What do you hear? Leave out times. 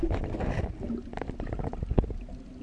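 Muffled underwater sound picked up by a camera in the sea: water gurgling and bubbling, with many scattered clicks and knocks.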